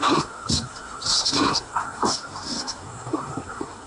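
Pen writing on lined paper: faint, short scratching strokes, several in the first three seconds, growing sparse towards the end.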